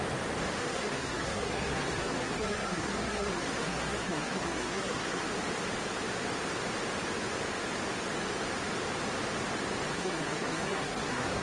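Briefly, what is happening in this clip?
Steady rushing of a river flowing over rocks, an even, unbroken wash of water noise.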